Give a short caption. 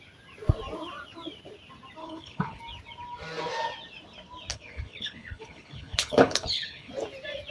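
Chickens clucking softly in a flock, with scattered short calls. A few sharp knocks.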